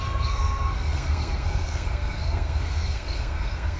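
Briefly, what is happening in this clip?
Adelaide Metro 4000-class electric train running.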